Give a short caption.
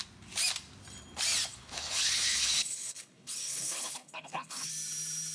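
Cordless drill spinning a wire wheel brush against a rusty wheel hub face.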